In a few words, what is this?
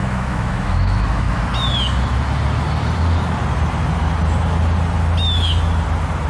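bird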